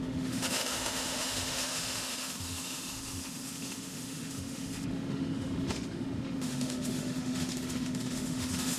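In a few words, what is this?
pouring seeds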